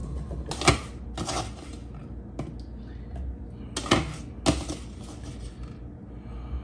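Light knocks and clatters of loose fruit being handled: berries and grapes scraped out of a wooden bowl and dropped into the feed chute of a juicer. A few separate sharp knocks, a pair about half a second in and another pair around three and a half to four and a half seconds in.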